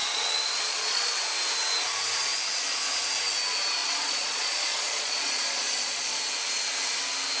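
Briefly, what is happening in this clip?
FEIN GRIT GHB 15-50 pipe belt grinder running with its abrasive belt grinding steel pipe: a steady high whine that wavers slightly in pitch, over a continuous hiss of belt on metal.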